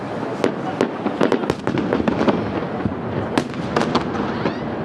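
Large aerial firework shells bursting: an irregular string of sharp bangs, some close together, over a continuous crackle.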